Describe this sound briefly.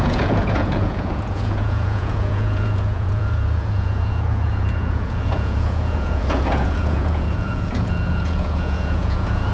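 John Deere 470G track excavator's diesel engine running steadily under load while the bucket scrapes and digs through soil and rubble, with scattered clanks and knocks.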